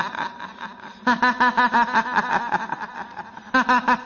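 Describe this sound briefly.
A woman's voice laughing in rapid, pulsing 'hihihi' bursts, the ghostly laugh of the kuntilanak of Indonesian folklore. It comes in five long bouts, each starting loud and tailing off.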